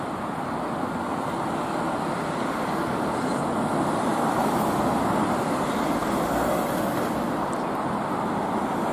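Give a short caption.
An old Iyotetsu Moha 2000-type streetcar (No. 2004) running slowly along street track amid a steady rumble of road traffic.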